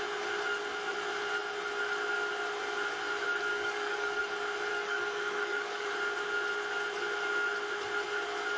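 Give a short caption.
Electric motor driving a hydraulic oil pump, running at a steady speed with a constant whine and no change in pitch.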